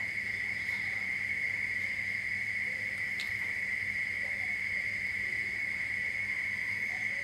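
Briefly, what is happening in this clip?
A steady high-pitched whine holding one pitch throughout over a low electrical hum, with faint, scattered bites and chewing as food is eaten.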